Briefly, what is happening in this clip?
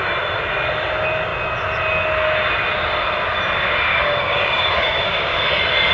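Boeing 777-300ER's twin GE90 jet engines on a landing: a jet whine with several tones that drift in pitch on final approach, growing steadily louder through touchdown and into the rollout.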